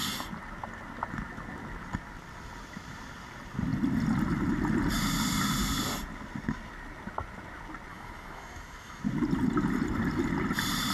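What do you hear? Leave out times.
Scuba diver breathing through a regulator underwater.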